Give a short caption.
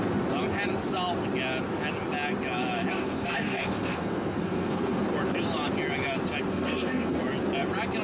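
Vehicle engine running with a steady low hum, heard inside the cab.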